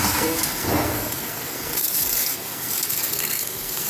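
Crisp fried noodles crackling and crunching as they are crushed between the hands and dropped into a metal pan, in a few separate bursts.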